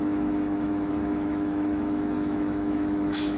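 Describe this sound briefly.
A steady low hum held at one pitch with several overtones, unchanging throughout.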